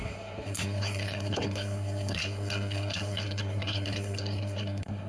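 Scattered light clicks and taps of a hand handling the white plastic magnetic limit-switch sensor on the roof rail, with one short falling squeak about one and a half seconds in, over a steady low hum.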